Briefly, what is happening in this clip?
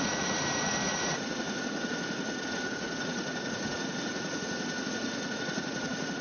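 CH-47F Chinook helicopter running, its two Lycoming T55 turboshaft engines giving a steady high whine over the rush of its turning rotors.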